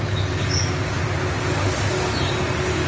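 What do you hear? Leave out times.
Airbus A320 jet airliner on final approach, gear down, passing low overhead.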